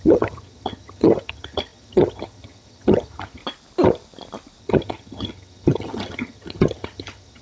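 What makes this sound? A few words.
person drinking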